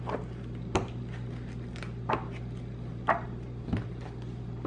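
Pages of a spiral-bound book being flipped and the book handled on a wooden table: half a dozen short page rustles and light knocks, with one sharper tap about a second in.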